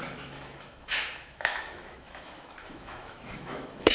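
Movement of an airsoft player and his replica: a brief swish of gear about a second in, a click just after, and a single sharp crack near the end, the loudest sound.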